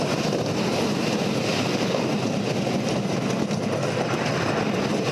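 Wooden roller coaster's Timberliner train running along the track, a steady rumbling clatter.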